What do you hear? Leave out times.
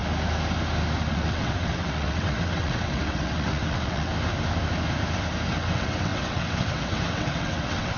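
Massey Ferguson 7618 tractor and Pöttinger Impress 185V Pro round baler running steadily while baling barley straw: engine and baler machinery under load.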